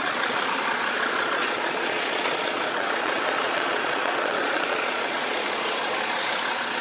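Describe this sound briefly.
Car engine idling, heard as a steady, even noise.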